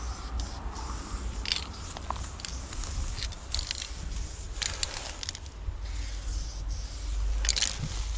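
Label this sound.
spray can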